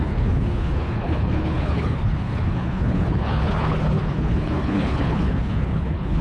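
Steady road rumble and wind noise from riding in a moving electric bike.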